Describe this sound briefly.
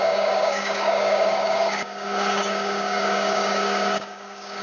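Metal lathe running with a twist drill in the tailstock boring into a spinning steel bar, drilling the hole for an M12 thread: a steady machine hum.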